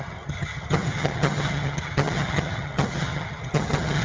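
Fireworks display: a rapid, irregular run of sharp bangs, about three a second, over a continuous low rumble.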